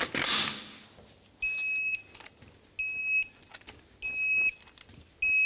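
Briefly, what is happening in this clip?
A half-inch impact gun runs the lug nuts on in a series of short bursts.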